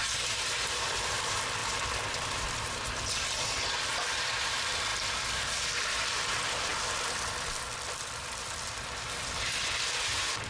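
Batter-coated cauliflower florets sizzling loudly in hot frying oil, the sizzle flaring up again each time another battered piece drops in.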